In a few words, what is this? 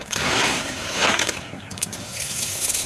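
wheel hoe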